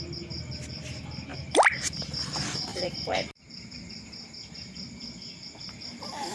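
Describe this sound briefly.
A steady, pulsing chorus of insects chirping.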